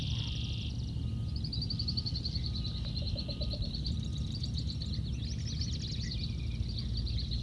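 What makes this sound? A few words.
least bittern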